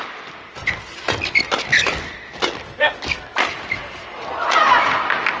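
Badminton rally: a shuttlecock struck back and forth with sharp racket hits about every half second, with short squeaks of court shoes between them. About four and a half seconds in, voices rise briefly.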